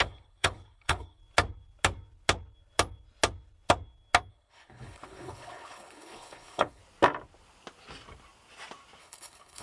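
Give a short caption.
Hammer driving nails into a wooden plank.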